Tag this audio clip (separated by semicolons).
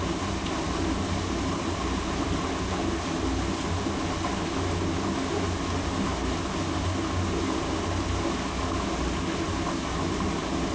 intake; sewer; surge; water; well